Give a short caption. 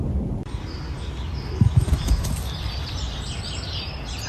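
Garden ambience: small birds chirping and singing in short phrases, over a steady low rumble.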